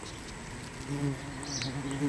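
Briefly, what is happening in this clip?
Bumblebee at a flower: faint scattered ticks and rustles.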